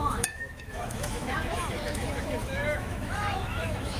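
A bat hitting a pitched baseball with one sharp crack about half a second in, followed by spectators shouting and cheering in several voices.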